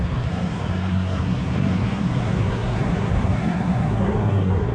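A vehicle engine idling: a steady low hum under a constant hiss of outdoor noise.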